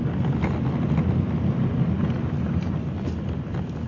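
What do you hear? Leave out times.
Vehicle driving over a rough dirt forest road, heard from inside the cab: a steady low rumble of engine and tyres, with frequent knocks and rattles over the bumps.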